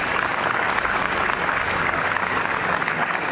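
Large audience applauding, dense steady clapping.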